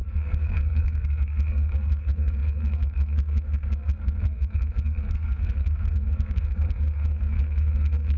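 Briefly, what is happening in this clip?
Derny's small motorcycle engine running steadily at pacing speed around the velodrome, with a heavy low rumble and an even hum that does not change.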